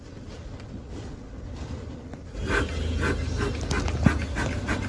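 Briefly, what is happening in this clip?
Wooden beehive parts being handled.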